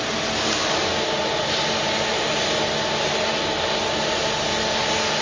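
SMW traction elevator car travelling down in its shaft: a steady hum and rumble with several constant tones, one higher whine joining about a second in. The car reaches the lower floor near the end.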